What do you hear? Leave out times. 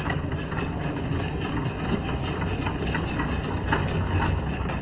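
Live-steam Bassett-Lowke Enterprise O gauge locomotive running with its carriages, heard slowed down: a low, steady rumble with faint irregular clicks.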